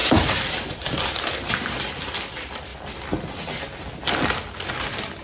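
Wrapping paper rustling, crinkling and tearing as a wrapped gift box is unwrapped by hand. A single knock comes near the start.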